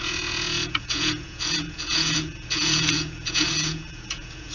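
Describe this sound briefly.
Wood lathe running with a steady hum while a hand-held turning tool cuts a small spinning piece of wood, the hissing, scraping cut coming and going with each pass.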